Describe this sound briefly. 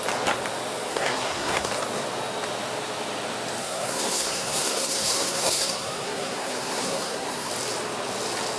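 Miele S6 canister vacuum cleaner running steadily with a constant motor tone while its floor head is pushed over carpet, sucking up strips of shredded paper. Bursts of hiss and, a little past half-way, a quick flurry of rattling clicks as the paper shreds are pulled up the wand and hose.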